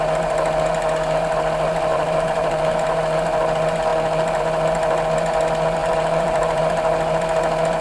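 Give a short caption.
Panasonic NV-VX3A VHS-C camcorder rewinding a tape: a steady motor-and-reel whine whose pitch slowly rises and which grows slightly louder.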